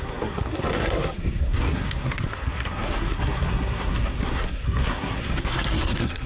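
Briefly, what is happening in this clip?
Mountain bike ridden fast down a dirt woodland trail: a continuous rumble of tyres and rushing air, broken by rattles and clicks from the bike.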